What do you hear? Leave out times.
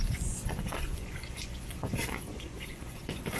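Water trickling and dripping, with a few sharp clicks and knocks scattered through it.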